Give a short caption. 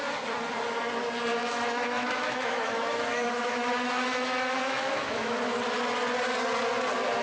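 Rallycross race cars running hard on the circuit: a loud, steady engine note whose pitch drifts slowly up, dips and climbs again.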